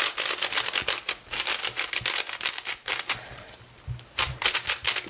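Plastic 3x3 speed cube being turned fast by hand: a dense run of clicking, clacking layer turns that thins out briefly about three and a half seconds in, then picks up again. These are the first turns on a new cube, which is already getting faster.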